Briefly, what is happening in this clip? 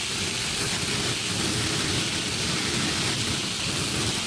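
Wind rushing over the action camera's microphone on a Yamaha R6 sportbike at motorway speed: a steady hiss, with the bike's inline-four engine low underneath.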